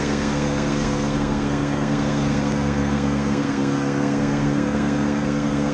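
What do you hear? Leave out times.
Pterodactyl Ascender II ultralight's two-stroke engine running steadily at a constant speed, with a dull hiss over its hum.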